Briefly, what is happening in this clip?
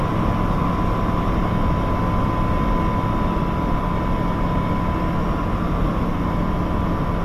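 Bristell light aircraft's engine and propeller droning steadily, heard inside the cockpit.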